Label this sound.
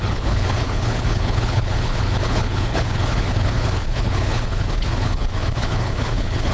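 truck engine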